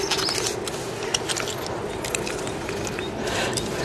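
A cat chewing dry kibble from a plate: faint, irregular crunching clicks. A small bird chirps in short repeated notes at the start and again near the end.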